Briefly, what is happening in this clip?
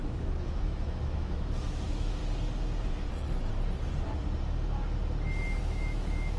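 Inside a 2015 Gillig Advantage transit bus under way: a steady low drone from the engine and drivetrain.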